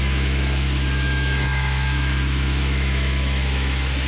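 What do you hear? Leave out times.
HVLP spray gun spraying pre-catalysed lacquer: a steady rush and hiss of atomising air over a low, even hum.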